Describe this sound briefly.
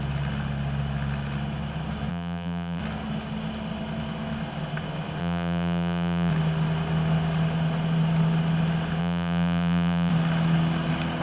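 Piston engine and propeller of a single-engine light aircraft droning steadily, heard from inside the cockpit.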